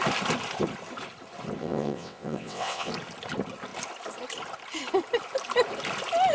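Irregular splashing and sloshing of water at a boat's side as a dolphin surfaces against the hull and is touched by hand.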